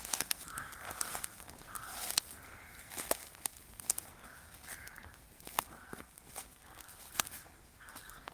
Soundscapes > Nature
A recording of me walking over twigs, leaves and branches outdoors.